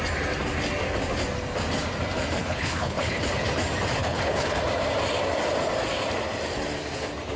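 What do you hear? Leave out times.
Freight train of tank and hopper wagons rolling past.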